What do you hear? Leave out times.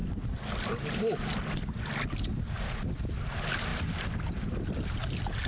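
Strong wind buffeting the microphone over choppy sea water around a small wooden outrigger boat, a loud, steady rumbling noise.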